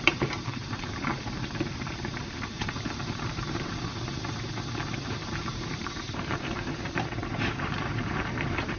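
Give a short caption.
A pot of kimchi sujebi (hand-torn dough soup) boiling hard, a steady bubbling with small pops.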